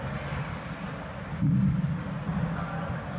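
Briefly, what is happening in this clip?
Steady low background rumble of a large gym.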